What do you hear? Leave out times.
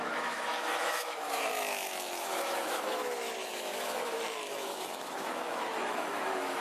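A pack of late model stock cars racing on an oval, their V8 engines running hard, with the pitch of several engines rising and falling as they pass and overlap.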